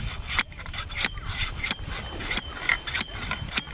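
Beach umbrella sand anchor being driven into a gravelly beach with its built-in hammer: six sharp knocks about two-thirds of a second apart, with stones grating around the shaft. A rock under the surface is keeping it from going all the way down.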